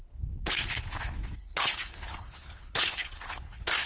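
.22 rifle firing four shots about a second apart, each a sharp crack followed by a short echo.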